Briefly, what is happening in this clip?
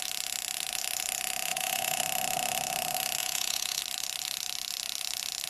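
Engraving graver cutting lines into a nickel coin.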